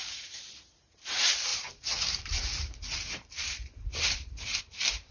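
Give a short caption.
Dry grass or vegetation rustling and tearing in a long series of short crunchy strokes.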